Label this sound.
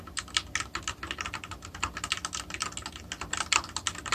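mechanical keyboard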